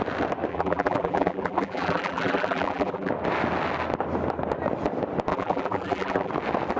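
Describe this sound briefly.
Many fireworks rockets and firecrackers going off at once, a continuous run of bangs and crackles with no pause.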